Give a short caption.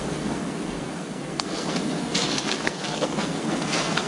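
Footsteps through dry leaf litter and brush.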